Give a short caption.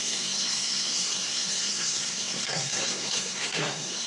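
Chicken and vegetables sizzling steadily on a Blackstone flat-top griddle, with a metal spatula scraping and clicking on the steel plate now and then.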